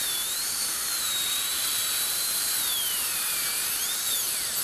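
Dental handpiece drill running at a tooth: a high whine over an airy hiss. The pitch wanders, sagging lower about three seconds in and rising again before it cuts off near the end.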